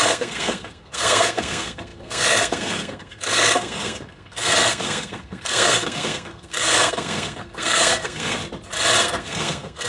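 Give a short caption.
Pulley tackle (katrol) creaking and rasping under load as the hull is hauled by hand, in a fast, even rhythm of repeated strokes.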